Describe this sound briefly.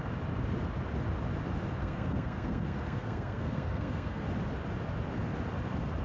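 Motorcycle riding at steady highway speed: engine and tyre noise under a constant rush of wind on the microphone.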